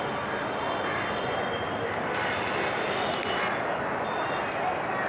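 Steady city ambience of traffic noise from the streets, with a few short high chirps just after the start and a single sharp click a little past halfway.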